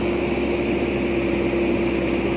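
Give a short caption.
JCB backhoe loader's diesel engine running close by: a loud, steady drone with a constant hum.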